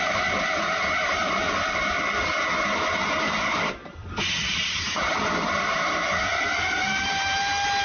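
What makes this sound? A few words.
air ratchet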